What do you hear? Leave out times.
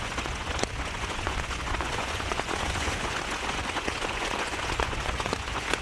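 Heavy rain falling steadily, a dense hiss of countless drop ticks.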